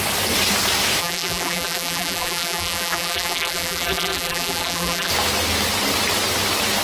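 Potato pieces shallow-frying in hot oil in a pan: a steady sizzling hiss with scattered small pops and crackles.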